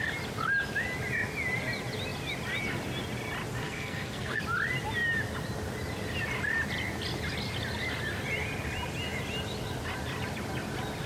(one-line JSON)
{"title": "Mooste lake, Põlvamaa", "date": "2011-05-08 04:00:00", "description": "Dawn chorus, early May, south Estonia, Sony M10", "latitude": "58.16", "longitude": "27.18", "altitude": "38", "timezone": "Europe/Tallinn"}